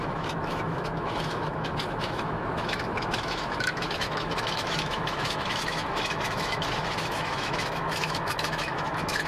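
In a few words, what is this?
car horn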